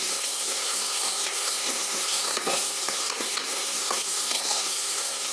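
Chopped onions sizzling in hot sesame oil as they sauté, with a metal ladle stirring them and clicking and scraping against the pot now and then.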